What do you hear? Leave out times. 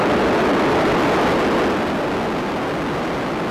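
Space Shuttle Atlantis launching: the continuous roar of its three main engines and twin solid rocket boosters through liftoff and climb-out.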